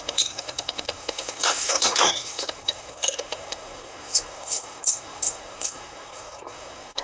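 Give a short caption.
Light metal clicks and taps of hand tools working on a bench grinder's electric motor parts.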